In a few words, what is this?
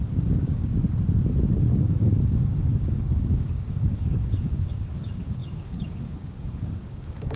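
wind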